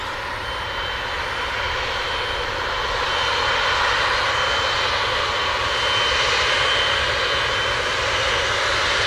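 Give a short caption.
Boeing 777 jet engines running at low taxi power, a steady rush with a thin high whine, growing louder as the airliner nears.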